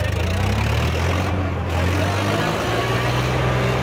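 Diesel engine of a Swaraj 963 tractor (a three-cylinder) running steadily under load as it pulls a trailer heaped with soil through soft ground.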